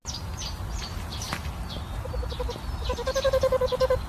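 Goat bleating, a short bleat followed by a longer one with a fast quaver, against faint high chirps.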